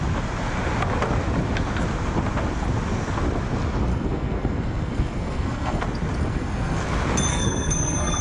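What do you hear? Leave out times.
Steady wind noise buffeting a helmet-mounted GoPro microphone on a moving bicycle.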